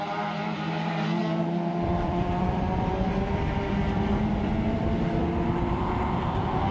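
Race car engine running at high revs, its pitch climbing steadily as it accelerates. A loud low rumble cuts in suddenly about one and a half seconds in and continues under the engine.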